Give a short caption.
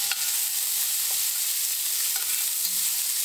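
Diced onion, celery and carrot sizzling in hot oil in an enameled Dutch oven as they are stirred around by hand, a steady frying hiss.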